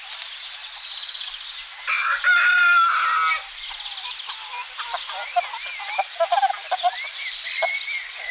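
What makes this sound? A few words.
rooster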